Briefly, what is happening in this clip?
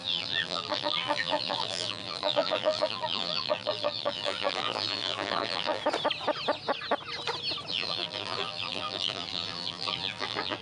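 A flock of chickens and ducks feeding: constant clucking and high peeping from chicks, with an occasional lower call.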